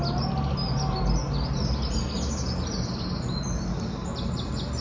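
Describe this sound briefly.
Many small birds chirping and twittering in quick short calls over a steady low hum.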